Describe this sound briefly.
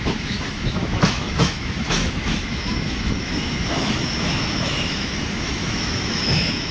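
Chennai MRTS electric suburban train heard from on board, rolling along the track with a steady rumble. High-pitched wheel squeal comes and goes, with scattered clicks from the rails.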